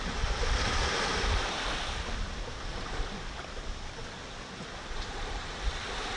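Surf washing on a shore, with wind rumbling on the microphone.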